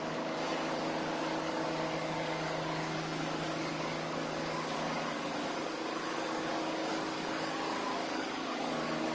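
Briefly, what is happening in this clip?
A tug boat's diesel engines running loudly, heard inside the engine room: a dense, steady drone with several steady humming tones.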